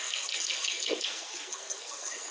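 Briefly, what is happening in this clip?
Outdoor natural ambience: birds calling in repeated rapid trills over a steady, pulsing high insect chirping.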